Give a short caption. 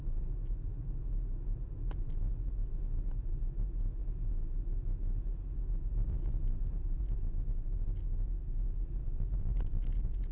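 Steady low rumble of a moving car heard from inside the cabin, engine and tyre noise picked up by a windshield dashcam, with a few faint ticks scattered through it.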